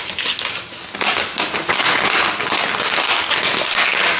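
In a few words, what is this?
hammer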